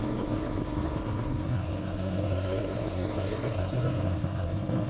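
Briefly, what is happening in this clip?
Motorcycle engines and a tour bus idling and creeping along in slow traffic: a steady, even low rumble.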